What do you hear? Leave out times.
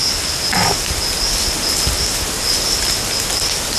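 Night insects trilling steadily at a high pitch, in a faint continuous chorus.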